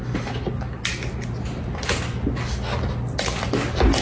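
Cooked lobster shell crackling and clicking as a large claw is twisted and pulled from the body by hand, with two sharp, loud cracks near the end as it breaks loose.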